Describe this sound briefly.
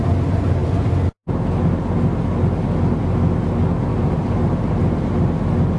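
Steady low engine drone with a constant hum, from a boat or ship on the water.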